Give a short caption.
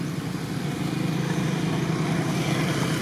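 Road traffic: a motor vehicle's engine hum and tyre noise, getting gradually louder as it approaches.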